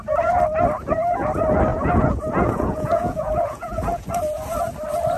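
A pack of beagles baying in a steady, overlapping chorus of notes as they run a track together.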